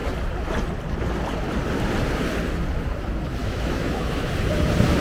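Sea surf washing onto the beach, swelling louder near the end, with wind rumbling on the microphone.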